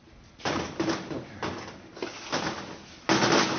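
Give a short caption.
Cast-iron cylinder head of a Jeep 4.0 inline-six being shifted and turned over on a metal workbench: a series of heavy metal clunks and scrapes.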